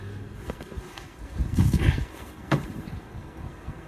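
Scattered handling knocks and thumps, with a short low rumble about two seconds in and a sharp click shortly after; no motor is running.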